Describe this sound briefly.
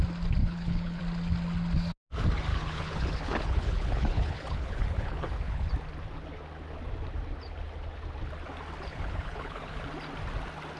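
A runner's heavy breathing and gasps on a steep uphill climb, over a stream trickling and a low rumble on the microphone.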